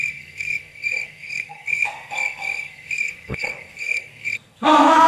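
Cricket chirping in an even, repeating rhythm of about two high chirps a second, cutting off abruptly near the end. A single sharp knock sounds a little before the chirping stops.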